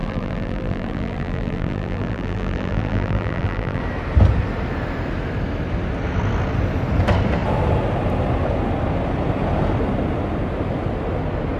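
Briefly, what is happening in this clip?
Farm tractors pulling dump trailers loaded with snow, their engines running steadily as they pass.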